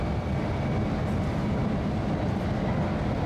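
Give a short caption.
Copenhagen Metro driverless train running through a tunnel, heard from inside the car.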